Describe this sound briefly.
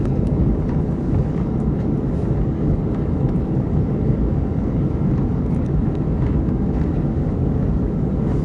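Cabin noise of an Airbus A319 taxiing: the steady low rumble of its jet engines at idle and the rolling gear, with a few brief knocks.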